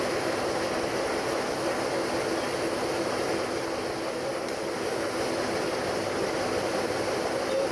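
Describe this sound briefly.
Locomotives moving slowly in a shunting move, with steam locomotive 142.044 close by: a steady running noise with a constant hum.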